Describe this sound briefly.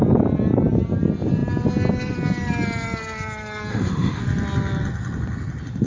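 Radio-controlled model airplane flying overhead, its motor and propeller tone dropping in pitch as it passes.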